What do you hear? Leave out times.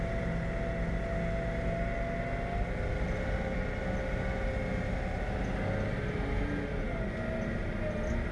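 Caterpillar 769C haul truck's V8 diesel engine running as the truck drives, heard loud inside its cab. The engine's pitch steps up and down a few times.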